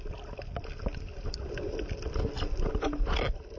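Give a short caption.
Underwater sound heard through a camera housing: muffled water movement and gurgling with a faint steady hum.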